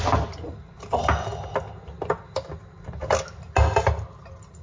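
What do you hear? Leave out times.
Water poured from an electric kettle into a glass cup, with sharp knocks and clinks of the glass cup, a plastic canister and a ceramic mug on a kitchen counter.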